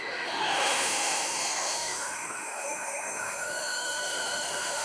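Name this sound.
hair dryer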